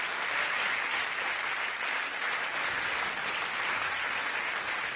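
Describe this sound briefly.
Theatre audience applauding, bursting into full, loud clapping at once and holding it steadily.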